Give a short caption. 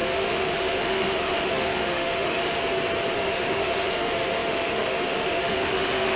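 Electric ducted fan of a small foam RC jet running in flight, heard from a camera slung under the fuselage.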